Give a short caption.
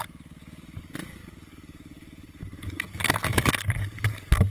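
Dirt bike engine running at constantly changing revs as it is ridden over rough trail, with frequent sharp knocks and rattles.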